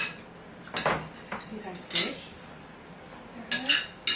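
Metal forks and spoons clinking and scraping against ceramic plates during a meal: a handful of short, sharp clinks, two coming close together near the end.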